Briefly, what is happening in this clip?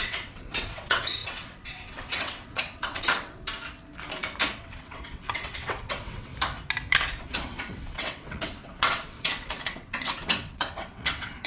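Hand tools and metal parts clicking and clinking in a rapid, irregular series as bolts are worked loose in a car's engine bay.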